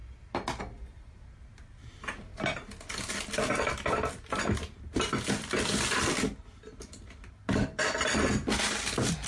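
Household items being handled and set down: a few sharp clicks and knocks, then long stretches of crinkling and rustling with small clinks, about three seconds in and again from about eight seconds.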